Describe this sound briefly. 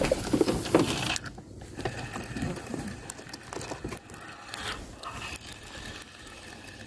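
Fishing-rod handling noise as a spinning reel is cranked to retrieve a lure, with irregular clicks and scrapes from the reel and the angler's hands.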